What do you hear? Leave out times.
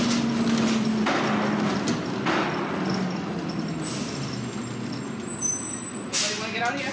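New Flyer D40LF diesel bus running, heard from inside the cabin.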